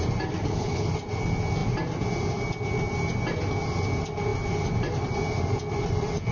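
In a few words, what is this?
cup forming machine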